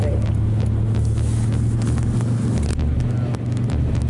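Steady low drone of a car's engine and road noise, heard from inside the moving car.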